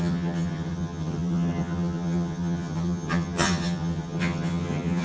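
A few scattered clinks and clicks of cutlery being handled, the loudest a little after halfway through, over a steady low hum.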